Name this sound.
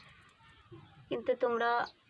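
animal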